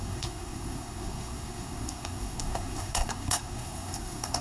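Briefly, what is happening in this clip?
Thin metal spatula clicking and scraping against a plastic lipstick tube as lipstick is dug out of it. The clicks are light and scattered.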